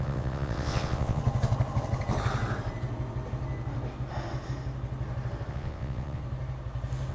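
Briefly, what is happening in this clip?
Yamaha XT 660's single-cylinder engine idling steadily.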